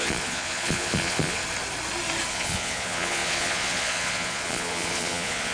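Spinach and mushrooms sautéing in a pan with a quiet, steady sizzle. A few light knife taps on a wooden cutting board, from slicing leeks, come in the first second and a half.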